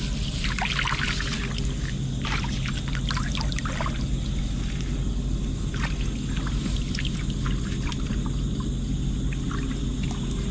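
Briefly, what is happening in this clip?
Shallow seawater sloshing and splashing in short bursts as a person wades and prods the weedy bottom with a long wooden stick, over a steady low hum.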